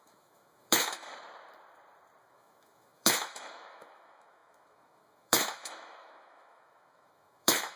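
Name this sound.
pistol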